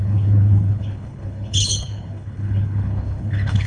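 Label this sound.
bird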